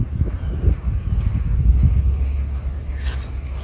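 Wind buffeting a phone's microphone, heard as a low, uneven rumble that settles into a steadier drone about halfway through.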